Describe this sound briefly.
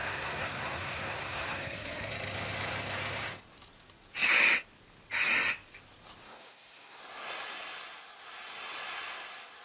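Iwata Eclipse HP airbrush spraying paint: a steady hiss of air through the nozzle, broken by a few short pauses.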